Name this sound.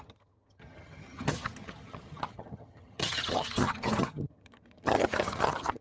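crushing objects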